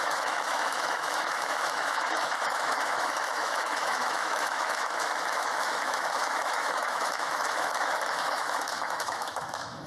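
Large audience applauding steadily, the clapping dying away over the last second or so.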